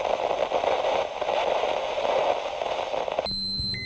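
Television static, a steady crackling hiss, that cuts off about three and a half seconds in and gives way to a steady high-pitched test-pattern tone.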